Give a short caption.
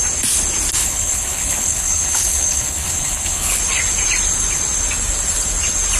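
Insects droning steadily in a high-pitched chorus, with a few sharp knocks.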